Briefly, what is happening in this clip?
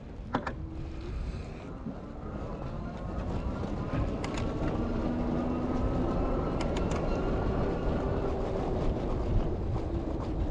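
Aventon Aventure fat-tire e-bike under way on snow: the electric hub motor whines faintly.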